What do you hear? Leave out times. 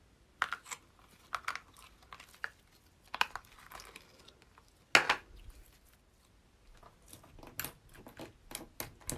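Orange slime with soft mixed-in pieces being poked, pressed and kneaded by fingertips: a steady string of small sticky clicks, pops and crackles.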